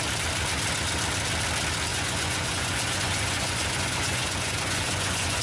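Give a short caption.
Bristol Hercules fourteen-cylinder, double-row sleeve-valve radial engine running steadily on a test stand, its propeller turning.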